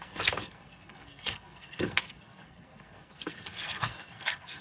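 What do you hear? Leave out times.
Kittens play-fighting on cardboard: irregular scratching, scraping and bumping of paws and claws on the box floor, with a few sharper knocks scattered through.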